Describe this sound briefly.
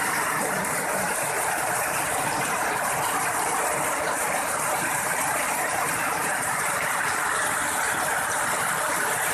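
Fast, muddy floodwater rushing along a narrow open channel beside a concrete-block wall: a steady, unbroken gushing.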